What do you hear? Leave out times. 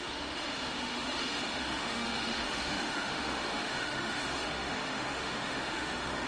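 Coupled DB class 442 Talent 2 electric multiple units running by, a steady rail rumble with a faint steady whine from the drive.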